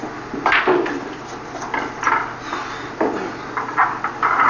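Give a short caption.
Snooker cue and balls clicking as a shot is played: a run of sharp knocks.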